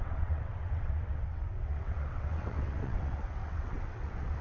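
Boeing 777-300ER's two GE90-115B turbofan engines at takeoff thrust as the airliner starts its takeoff roll: a steady, loud, deep rumble.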